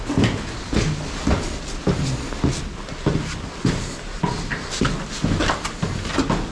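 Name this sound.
footsteps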